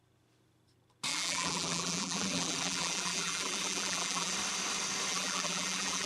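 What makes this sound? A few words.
blender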